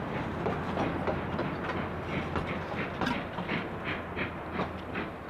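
Narrow-gauge train cars rolling by, their wheels clicking over rail joints several times a second over a steady rumble. The sound drops away near the end.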